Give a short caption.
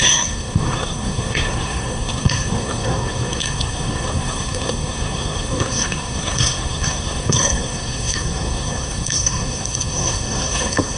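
Close-up eating sounds: chewing and crunching of fried chicken and fried rice, with a metal spoon clinking and scraping on the plate.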